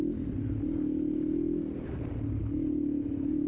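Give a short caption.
2006 Kawasaki KLE 500's parallel-twin engine running under way at moderate speed.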